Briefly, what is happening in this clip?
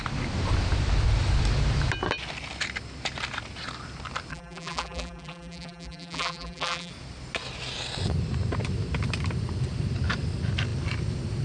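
Food being handled in a cast-iron sandwich pan.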